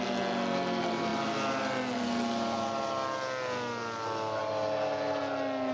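Engines of several large-scale radio-controlled WW2 warbird models flying past together, their overlapping propeller-engine tones sliding down in pitch as the aircraft pass.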